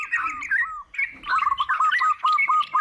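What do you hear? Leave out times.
Yellow-vented bulbuls chattering: repeated bursts of quick, bubbling notes, many run together into fast trills.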